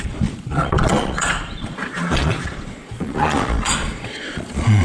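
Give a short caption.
Metal slide-bolt latch on a wooden stall door clacking and knocking as it is worked, with several sharp clacks among the low bustle of horses.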